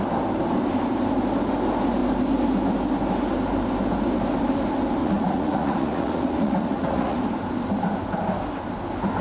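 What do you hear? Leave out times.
Tram running along the track.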